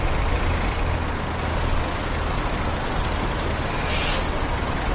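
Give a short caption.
Road noise of a car driving in city expressway traffic: a steady low rumble of engine and tyres.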